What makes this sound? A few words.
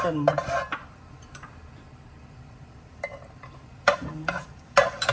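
frying pan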